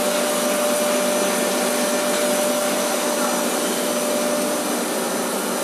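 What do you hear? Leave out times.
Two-screw, double-layer (AB) blown film extrusion machine running: a loud, steady whir from its extruder motors and air blower, with a few constant hums under a strong high hiss.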